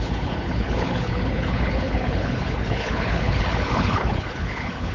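Steady road noise from a car in motion: a low rumble of tyres and engine with some wind noise.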